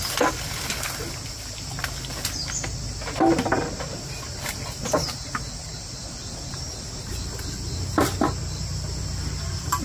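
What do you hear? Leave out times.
Steady high insect chirring, with a few short sharp sounds scattered through it.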